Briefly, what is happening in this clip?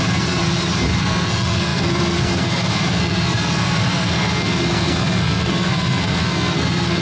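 Steady low mechanical hum of running machinery in a workshop, with a few faint steady tones riding on it.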